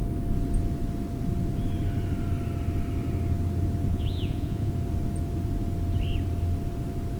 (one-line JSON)
{"title": "neoscenes: Pool Creek Canyon ambience", "date": "2007-06-21 22:35:00", "description": "Pool Creek Canyon ambience, on the summer Solstice", "latitude": "40.50", "longitude": "-109.04", "altitude": "1719", "timezone": "US/Arizona"}